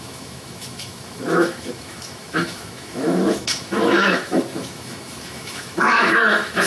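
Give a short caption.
Seven-week-old yellow Labrador puppies play-growling as they wrestle, in short bursts separated by pauses.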